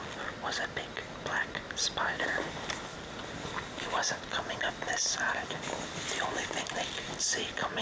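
A man whispering, reading a children's story aloud, with crisp hissing s-sounds standing out.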